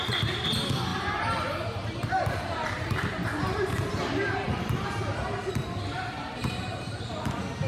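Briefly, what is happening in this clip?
Indoor basketball game: a basketball bouncing on the court amid indistinct shouts and chatter from players and spectators, echoing in a large gym.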